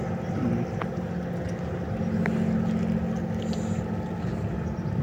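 An engine running with a steady low hum that grows a little stronger about two seconds in, with a couple of faint clicks.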